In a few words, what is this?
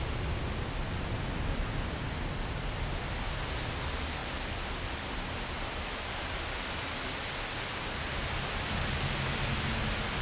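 wind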